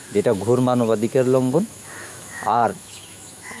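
A man speaking in short phrases with pauses between them, over a faint steady high-pitched background hiss.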